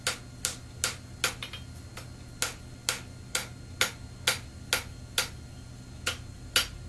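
Hand hammer striking a hot stainless steel bar on an anvil, drawing out a split leg: sharp metallic blows about two a second, with short pauses about one and a half and five and a half seconds in.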